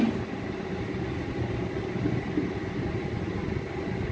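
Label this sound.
mechanical hum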